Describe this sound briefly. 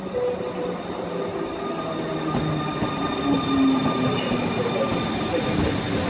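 Newag Griffin EU160 electric locomotive and its passenger coaches rolling past close by as the train slows into the station. The traction motors' whine falls in pitch, over the rumble of the wheels and a thin, steady high squeal.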